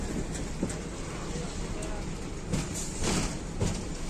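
Steady rumbling vehicle noise, as heard from inside a bus, with a few rattling knocks about a second in and near the end.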